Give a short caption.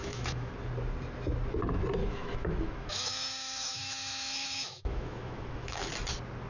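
Bosch jigsaw motor running in a few short runs as it cuts plywood, with clicks and knocks of wood and tools being handled between the runs.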